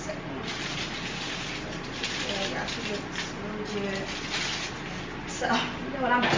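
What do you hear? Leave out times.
A metal baking tray lined with foil is handled out of an electric oven onto the stovetop, with the oven rack sliding.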